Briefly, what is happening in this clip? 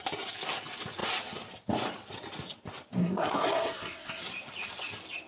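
Plastic bubble wrap and shrink-wrap crinkling and rustling as a boxed headset is handled and pulled out, in irregular bursts.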